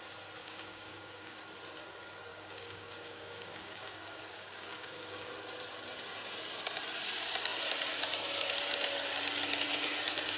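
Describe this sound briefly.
KATO N-gauge model train (KiHa 201 series railcar set) running on model track, a whirring hiss with rapid small clicks from the wheels over the rail joints.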